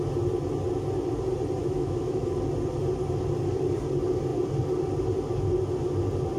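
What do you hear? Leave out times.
Kitchen range hood extractor fan running with a steady hum over a low rumble.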